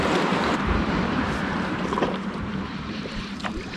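Sea water washing and sloshing around a canoe's hull and the rock walls as it is paddled, a steady wash that grows quieter, with a few light clicks of paddle splashes or knocks.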